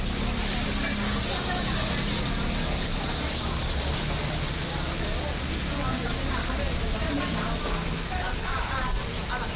Juguang Rd., Jincheng Township - Walking in the Street
Walking in the Street, Traffic Sound, Various shops, Tourists
福建省, Mainland - Taiwan Border, 3 November 2014, 18:08